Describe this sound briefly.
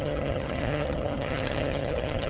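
Steady rush of wind on the microphone and tyre noise from a mountain bike rolling fast downhill on a snowy, icy road, with faint knocks now and then from bumps.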